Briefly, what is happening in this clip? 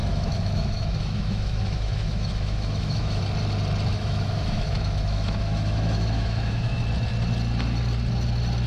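Ural sidecar motorcycle's boxer-twin engine running steadily as the rig rides along, a low, even rumble.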